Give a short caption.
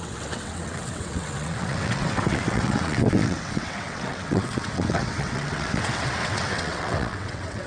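A vehicle's engine running and revving in stretches as it is pushed out of mud, with people's voices calling out now and then and wind buffeting the microphone.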